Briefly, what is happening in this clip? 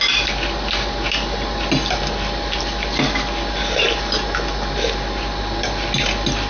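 Metal forks and spoons clinking and scraping against plates and bowls during a meal: irregular sharp clinks, a few louder ones standing out, over a faint steady hum.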